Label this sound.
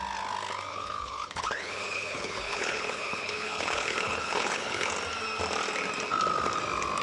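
hand mixer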